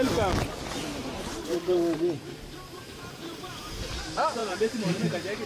Porters on Mt Kilimanjaro cook all the food for the people who pay to climb the mountain. This recording starts outside the kitchen tent, then goes inside the tent, then leaves the tent.